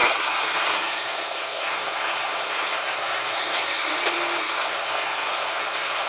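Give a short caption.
LiAZ-5256.25 city bus diesel engine starting.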